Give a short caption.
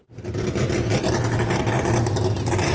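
USRA stock car's V8 engine idling steadily.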